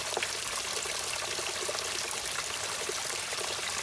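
Steady rain falling: an even hiss of many small drop ticks, one a little louder about half a second in.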